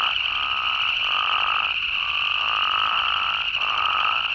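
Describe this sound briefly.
Chorus of spadefoot toads calling, many overlapping calls repeating again and again, over a steady high-pitched drone.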